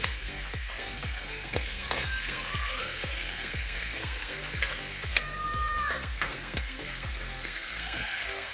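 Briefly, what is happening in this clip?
Vegetables sizzling as they are stir-fried in a stainless steel wok over a gas flame, with a metal spoon scraping and clicking against the pan.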